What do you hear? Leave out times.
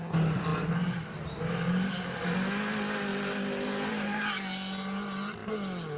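Racing hatchbacks' petrol engines revving hard through a hairpin one car after another, the pitch dropping and climbing again and again as the drivers brake and change gear.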